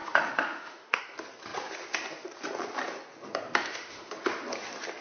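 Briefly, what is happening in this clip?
Cardboard packaging being handled and pulled out of a box: scraping and rustling of card with a run of light knocks and clicks, a few sharper taps along the way.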